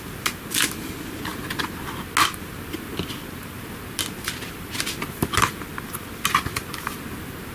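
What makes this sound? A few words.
plastic wrap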